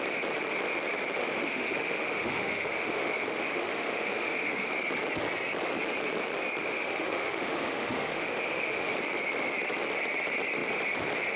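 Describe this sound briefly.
Fireworks finale: launches and bursts so dense that they merge into one continuous din, with a steady high hiss over it.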